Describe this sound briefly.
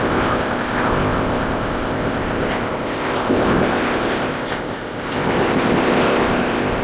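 Rushing water.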